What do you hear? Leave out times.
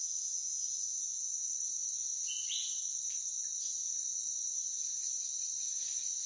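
Steady, shrill chorus of rainforest insects.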